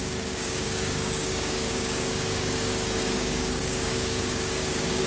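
Steady hiss with a faint steady hum underneath, the background noise of an old recording; no other sound stands out.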